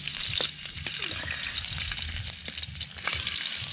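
Chopped garlic sizzling as it is sautéed in hot cooking oil, with short clicks and scrapes from a utensil stirring it in the pan.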